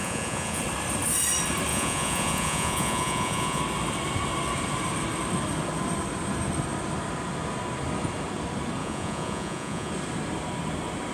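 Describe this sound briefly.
Red DB Regio electric multiple unit pulling out along the next track, with a steady high whine and squealing wheels, its sound slowly fading as it leaves.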